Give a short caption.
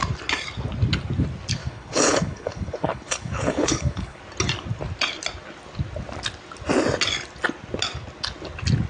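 Close-up eating sounds: instant noodles and kimchi being slurped and chewed, with metal chopsticks clicking against a ceramic plate now and then in short, irregular sounds.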